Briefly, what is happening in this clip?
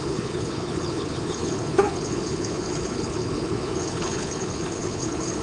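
Insects chirring steadily in high-pitched bands.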